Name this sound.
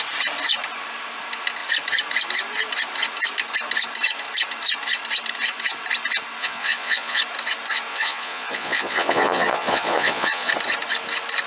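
file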